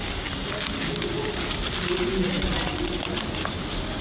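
Stiff origami paper of a 12-piece firework flexagon rustling, with light clicks, as hands turn it over and over through its positions.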